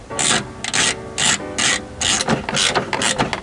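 Hand socket ratchet clicking in short strokes, about three a second, as it undoes an 8 mm bolt.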